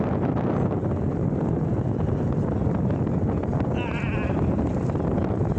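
Steady wind buffeting and low rumble, with one short wavering animal bleat about four seconds in.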